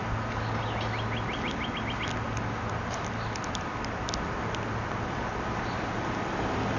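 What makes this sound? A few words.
bird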